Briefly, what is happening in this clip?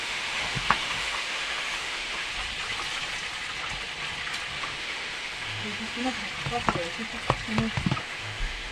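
Mojarras (tilapia) frying in oil in a pot over a wood fire.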